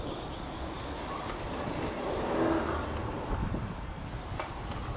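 Wind rushing over a handlebar-mounted action camera's microphone, with low rumble from the bicycle rolling on asphalt. Two sharp clicks come near the end.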